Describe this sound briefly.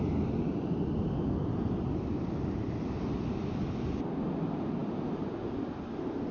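Ocean surf breaking and washing up the beach, with wind buffeting the microphone.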